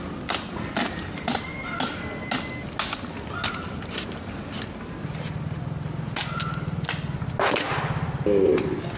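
Heavy knife chopping through a goat carcass's ribs and joints, sharp chops about two a second, then a few more spaced apart, the loudest a double chop near the end.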